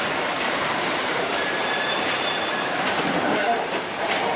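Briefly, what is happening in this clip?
Freight train of covered box wagons rolling past close by: a steady rumble and clatter of wheels over the rail joints.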